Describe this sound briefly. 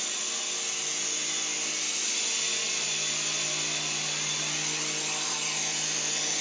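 Small indoor remote-control toy helicopter's electric motors and rotor blades whirring steadily, with a high hiss, as it hovers low over the floor before landing.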